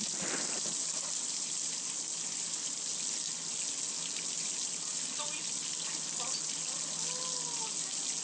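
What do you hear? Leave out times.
Water spraying onto a gas grill, splashing off the metal lid and running down the front panel in a steady hiss.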